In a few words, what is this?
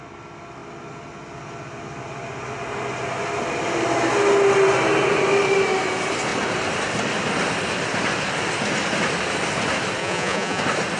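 freight train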